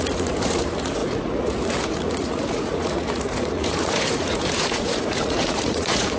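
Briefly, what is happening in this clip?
Plastic parcel packaging crinkling and rustling as it is handled and opened by hand.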